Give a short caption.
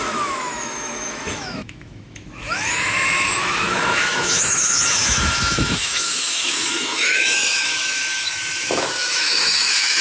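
Halostar cordless stick vacuum's motor spinning up with a rising whine and running steadily on its highest setting.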